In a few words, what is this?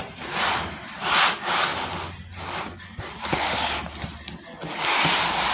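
paper pages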